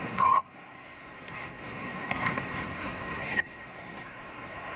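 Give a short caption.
Hand auger boring into a log.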